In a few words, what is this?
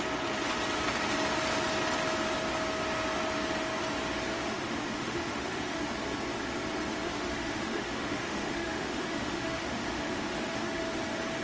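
blower fan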